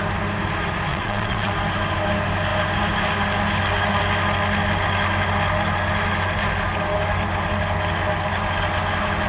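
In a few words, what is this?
forage harvester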